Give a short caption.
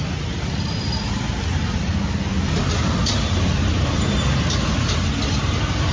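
Busy street ambience.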